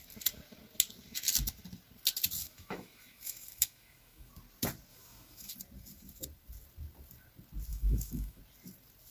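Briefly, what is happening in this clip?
Small kitchen knife slicing through a green chili pepper and a garlic clove held in the hand, a quick run of faint, crisp irregular cutting clicks as pieces drop into a clay bowl.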